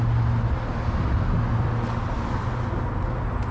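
Steady road traffic noise: a low engine hum and the rush of passing vehicles.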